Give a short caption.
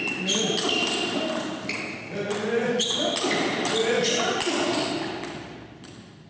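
Table tennis rally in a large hall: a fast run of sharp ball clicks off bats and table, with a voice among them.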